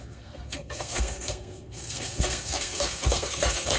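Wire whisk beating a thick fish-and-chips batter in a stainless steel bowl, the wires scraping and tapping against the metal. A few light strokes at first, then quick, steady, rhythmic whisking from about two seconds in.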